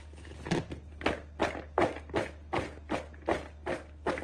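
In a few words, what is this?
mixing bowl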